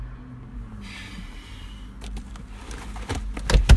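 A Land Rover SUV's door being opened and someone scrambling out: scattered clicks and knocks that build to a few loud thumps near the end.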